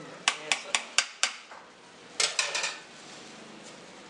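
Slotted metal spatula clinking against a large metal cooking pot: five quick taps, then a second group of ringing clanks near the end, as stirring of the coloured biryani rice finishes.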